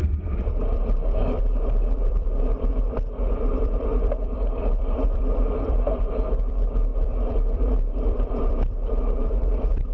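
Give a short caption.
Wind rushing over the microphone of a bicycle-mounted camera while riding a road bike at speed in a group, a loud steady rumble that shifts in strength a few times.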